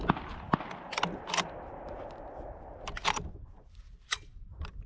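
A string of sharp metallic clicks and clinks, about ten, from a Savage Axis .308 bolt-action rifle being handled between shots.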